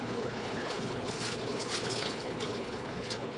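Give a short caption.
Steady low room hum, with light rustling of hands handling cards and supplies on a table, coming and going a few times.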